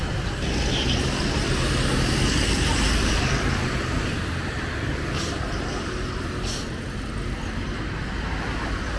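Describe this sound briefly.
Road traffic passing close by: cars and motorcycles going by in a continuous low rumble.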